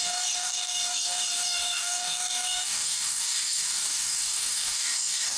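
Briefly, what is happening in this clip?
Handheld electric rotary carving tool whining at a steady pitch as it works wood.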